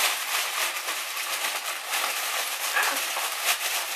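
Plastic shopping bag rustling and crinkling as a hand rummages through it, a steady run of crackles.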